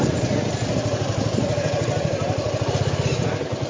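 Motorcycle engine running at a steady speed, with a fast, even low exhaust beat.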